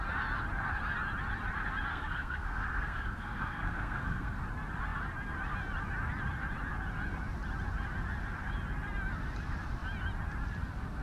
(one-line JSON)
{"title": "Budle Cottages, Bamburgh, UK - pink-footed geese ... calls and whiffling ...", "date": "2019-11-02 16:16:00", "description": "pink-footed geese ... calls and whiffling ... SASS ... skein coming over ... whifffling is when they lose height rapidly by dispelling the air from their wings ... some times they will even fly upside down keeping their head still ... bird calls ... black-headed gulls ... background noise ...", "latitude": "55.61", "longitude": "-1.76", "altitude": "3", "timezone": "Europe/London"}